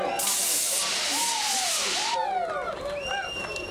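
A pressurized spray hisses for about two seconds, starting about half a second in and strongest during its first half-second, over shouting and cheering voices.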